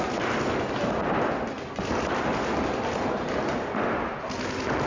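Paintball markers firing in rapid strings, the shots overlapping into a continuous crackle, with a brief lull about two seconds in.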